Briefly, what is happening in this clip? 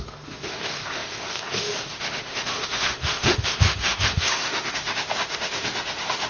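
Shampoo squirted from a squeeze bottle onto wet hair.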